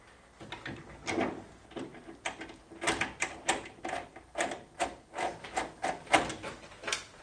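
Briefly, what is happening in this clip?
Irregular small clicks and taps of hardware and hand tools being handled against a thin aluminium aircraft panel.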